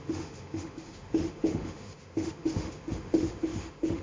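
Marker pen writing on a whiteboard: a quick, irregular run of short strokes.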